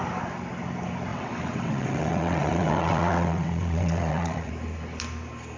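A motor vehicle passing by, its low rumble swelling to a peak about halfway through and then fading, with a single sharp click a little after five seconds in.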